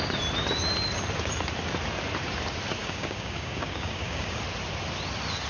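Steady rain falling, with a few separate drops landing in the first couple of seconds. A bird gives a short whistled call that glides down and back up at the start, and calls again briefly near the end.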